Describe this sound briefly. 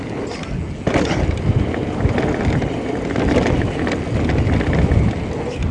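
Electric mountain bike rolling over a rough dirt trail: steady tyre and drivetrain rumble and rattle.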